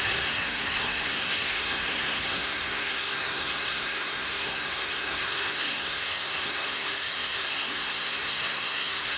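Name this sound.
power drill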